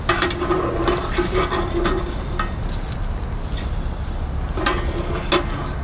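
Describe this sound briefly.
Fries sizzling in a pot of hot oil on a propane burner while a metal skimmer scoops them out, knocking and scraping against the pot a few times.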